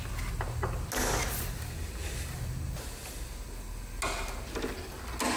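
A handful of sharp metal clicks and clinks from a wrench working the brake line fittings on a Bosch ABS hydraulic unit as they are undone, the loudest about a second in, over a low steady hum.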